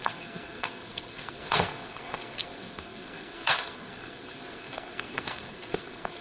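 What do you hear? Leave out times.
Axe chopping firewood on a chopping block.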